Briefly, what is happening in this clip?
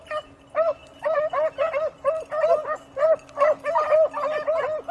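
A pack of beagles baying as they run a rabbit.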